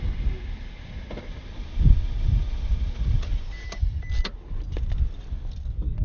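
Suzuki hatchback's engine running with a low rumble that swells briefly about one and a half seconds in, then keys clicking and jingling in the ignition, with two short high beeps in between.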